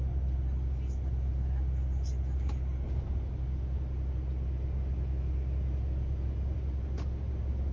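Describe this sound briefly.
Steady low drone of a heavy truck's engine and tyres on a wet motorway, heard from inside the cab, with a few faint clicks now and then.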